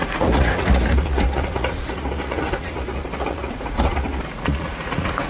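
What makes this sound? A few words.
kitchen utensils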